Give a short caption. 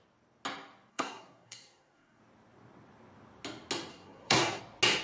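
Small hammer striking wooden wedges into the spindle joints of a Windsor chair: about ten sharp taps in two bursts, each with a brief ring. The wedges lock the spindles in their glued holes.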